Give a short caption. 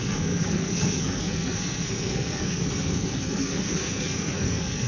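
A double-stack intermodal freight train's cars roll past.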